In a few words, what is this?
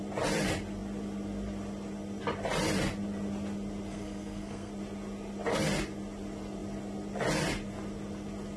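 sewing machine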